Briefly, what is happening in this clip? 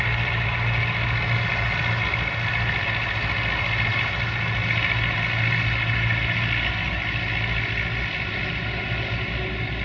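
Diesel engines of a Universal U650 tractor and a truck driving along a road.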